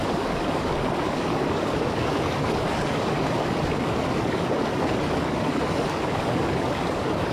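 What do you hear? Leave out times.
Rocky river rapids, water rushing steadily over boulders into a pool, a continuous even rush with no change.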